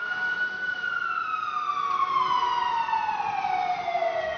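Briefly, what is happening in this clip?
Fire truck siren wailing.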